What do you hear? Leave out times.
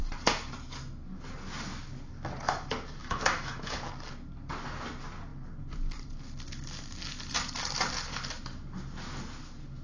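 Trading-card pack wrappers being torn open and crinkled, with cards handled between, in irregular bursts of rustling and light clicks.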